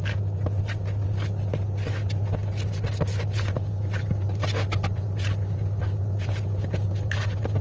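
A fork stirring a loose, shaggy bread dough in a plastic bowl: irregular scrapes and taps of the fork against the bowl, with soft sticky dough sounds. A steady low hum runs underneath.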